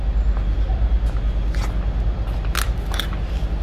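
Low, unsteady rumble of wind buffeting the phone's microphone, with a few light clicks of footsteps on paving.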